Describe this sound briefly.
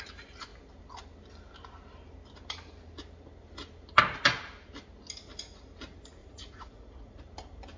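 Close-up eating of raw oysters: scattered small mouth clicks and chewing, with wooden chopsticks clicking against the shells and a bowl.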